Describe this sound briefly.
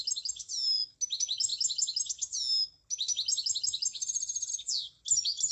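Emprit (munia) singing.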